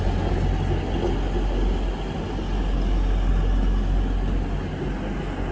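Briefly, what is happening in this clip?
East Midlands Railway intercity diesel multiple unit running past on the far line: a steady low engine rumble that slowly fades as the train draws away.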